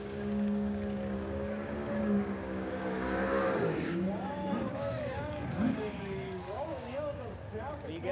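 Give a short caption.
Drag racing car engines at full throttle, very loud.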